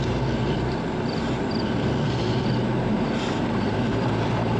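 Steady engine and road noise inside a moving car's cabin, with the windows down and the air conditioning running.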